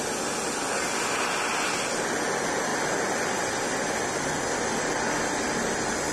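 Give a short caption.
TIG welding arc at about 90–95 amps hissing steadily as an open root pass is run up a vertical plate joint.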